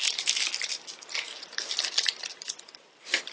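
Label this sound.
plastic wrapper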